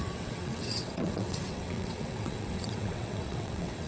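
A steady low hum with three short sharp clicks, about half a second, just under a second and nearly one and a half seconds in.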